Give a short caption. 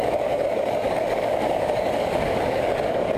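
Onboard sound of a motorcycle cruising: a steady engine note mixed with wind and road noise, holding an even level without revving or gear changes.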